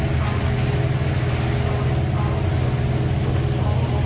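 A boat's engine running steadily at speed, a constant low hum, over the rush of water churned up in its wake.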